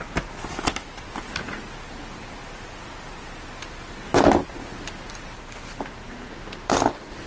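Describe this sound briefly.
Plastic LEGO bricks clicking as they are handled and pressed together or pulled apart: a scatter of small clicks.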